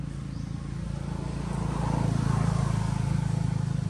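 A motor vehicle's engine passing by with a low steady hum, growing louder to a peak about halfway through and then fading.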